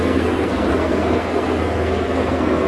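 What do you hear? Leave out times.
A steady machine hum with an even rushing noise, unchanging throughout, with no distinct knocks or calls standing out.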